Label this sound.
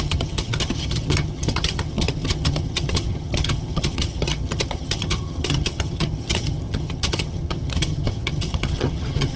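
ticking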